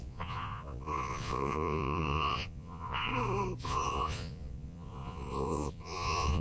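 Elderly Jack Russell terrier growling in short bouts while guarding its toy, a possessive warning, with one louder burst near the end.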